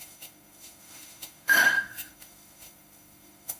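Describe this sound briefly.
Red clear slime being peeled out of a plastic cup and squeezed in the hands: scattered small sticky clicks and squelches.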